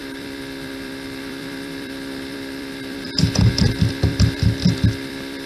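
Steady electrical mains hum. Past the middle it is joined by a quick run of about eight keystrokes typing a search, then one sharper, louder key press near the end, the Enter that submits it.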